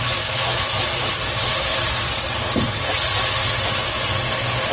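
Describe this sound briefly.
Tomato-onion curry masala sizzling steadily in oil in a non-stick wok, with a spatula stirring fried koftas through the bubbling gravy.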